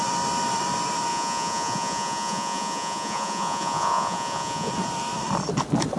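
Steady background hiss with a faint constant high-pitched whine, and no distinct events.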